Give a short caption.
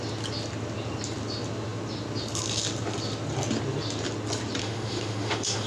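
Close-up eating sounds from two people eating with their hands: chewing and small wet mouth clicks.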